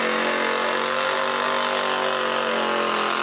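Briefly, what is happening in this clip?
International Harvester garden tractor engine pulling a weight-transfer sled.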